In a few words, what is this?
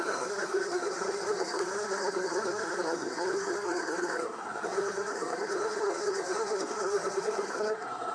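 milling machine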